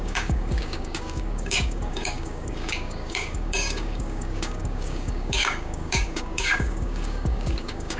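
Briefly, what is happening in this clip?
Metal spoon stirring a bowl of chopped crab and shrimp ceviche in a large glass bowl, clinking against the glass about a dozen times at irregular intervals.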